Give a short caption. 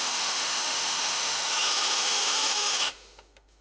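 Handheld electric drill drilling a hole for a new turbo oil return: two brief blips of the trigger.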